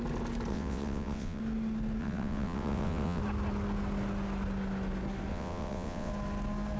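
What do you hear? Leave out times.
Supercar engine accelerating through several quick upshifts.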